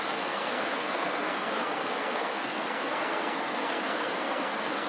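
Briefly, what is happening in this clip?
Mountain stream rushing over rocks in a small white-water rapid: a steady, unbroken rush of water.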